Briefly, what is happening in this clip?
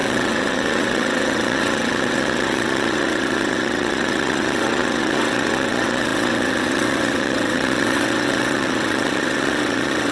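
Saito FA-90TS four-stroke flat-twin glow engine running steadily on a test stand, turning a 14x6 wooden propeller, its pitch wavering slightly.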